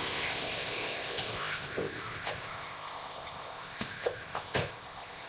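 Steady rushing hiss of water, with a sharp click about a second in and two more close together near the end.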